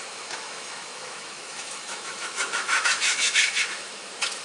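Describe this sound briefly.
Kitchen knife sawing through raw beef on a plastic cutting board: two runs of quick strokes.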